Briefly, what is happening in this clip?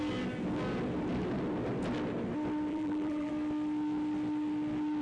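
Ship's horn sounding loudly over a rushing noise: a run of short broken blasts.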